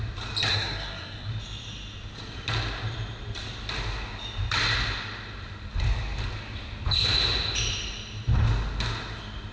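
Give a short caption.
Squash rally.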